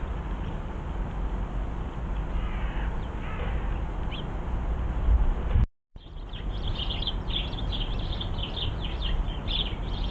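Small garden birds chirping: a few faint calls at first, then a dense run of quick, high chirps lasting about five seconds, over a low steady background rumble. The sound cuts out abruptly twice, just after halfway and near the end.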